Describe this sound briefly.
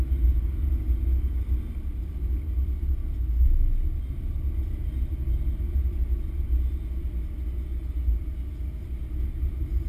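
Porsche 911 being driven, heard from inside the cabin.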